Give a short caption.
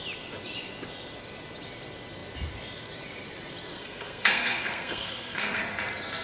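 Galvanized steel sheep hurdle panels being handled and joined.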